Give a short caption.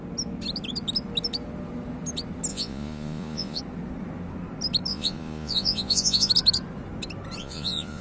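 European goldfinch singing.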